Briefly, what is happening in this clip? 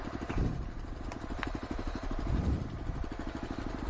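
Honda CB500X's parallel-twin motorcycle engine running while ridden.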